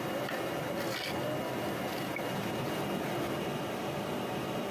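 Skewered mutton sekuwa sizzling steadily over a charcoal grill, with a few sharp crackles from the embers in the first half.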